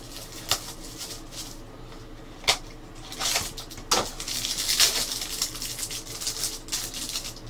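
A small cardboard trading-card box being opened and a plastic-wrapped card pack handled: papery rustling and crinkling with a few sharp taps, the rustling strongest from about three seconds in until shortly after six.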